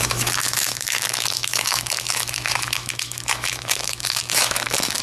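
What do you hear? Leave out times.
Foil trading-card booster pack crinkling and being torn open by hand.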